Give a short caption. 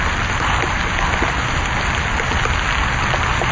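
Steady rain falling, with scattered sharper ticks of individual drops.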